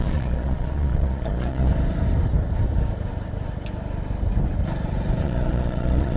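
Motorcycle riding along at road speed: engine running steadily under a low rumble of wind and road noise.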